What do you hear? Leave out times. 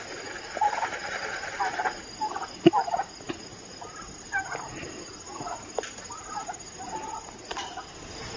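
Domestic white turkeys making faint, short calls on and off.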